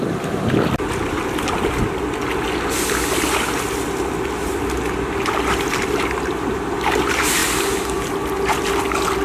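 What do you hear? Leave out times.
Hands splashing and sloshing in shallow muddy water, with a few sharper splashes now and then over a steady outdoor background.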